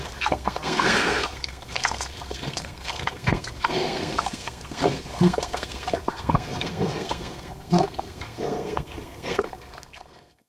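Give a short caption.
A person's pig-like noises, imitating a dying pig, among irregular thumps of a body on foam tatami mats.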